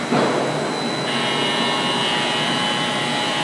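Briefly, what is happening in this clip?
Polystar Model HA blown film extrusion line running steadily, a constant machine noise with a thin high whine.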